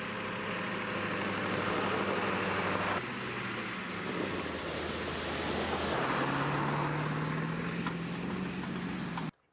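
Engine of a Ford cutaway shuttle bus running as it drives along a snowy dirt track. Its note changes abruptly twice, and over the last few seconds the pitch rises slowly as the engine speeds up.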